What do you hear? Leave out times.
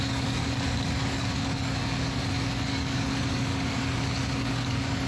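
Case IH 2388 combine running steadily under load while harvesting soybeans: a constant low engine drone mixed with the noise of the threshing and separating machinery. It grows slightly fainter as the combine pulls away.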